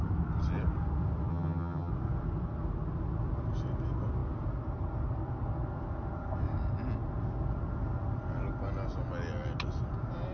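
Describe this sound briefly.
Steady low road and engine rumble heard inside the cabin of a car driving at highway speed.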